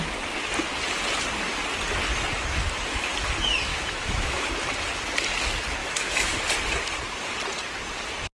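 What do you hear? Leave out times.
Fast river current rushing past the bow of a wooden dugout canoe as it runs downstream: a steady wash of water noise, with an irregular low rumble of wind on the microphone.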